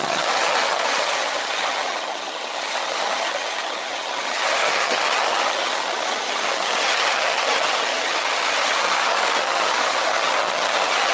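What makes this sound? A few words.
lake waves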